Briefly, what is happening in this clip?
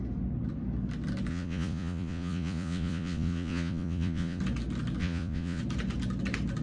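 Fast, continuous typing on a Das Keyboard 4 Professional mechanical keyboard with Cherry MX Brown switches.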